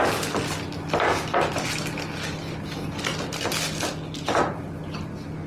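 Clear plastic bag crinkling and rustling in gloved hands as it is opened and folded over the rim of a drinking glass, in a few short bursts with pauses between. A faint low hum runs underneath.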